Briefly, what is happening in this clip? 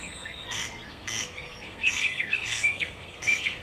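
Woodland birds singing and twittering.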